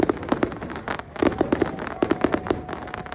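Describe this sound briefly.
Fireworks display.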